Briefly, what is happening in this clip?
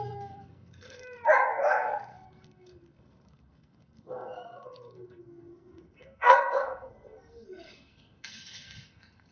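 A dog barking and howling: about six sharp barks, several of them trailing off into long howls that slide down in pitch.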